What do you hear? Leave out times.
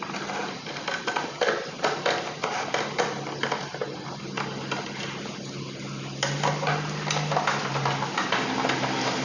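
Screwdriver backing out the small screws of a mini amplifier's sheet-metal case: faint, irregular metallic clicks and scrapes, over a steady low hum.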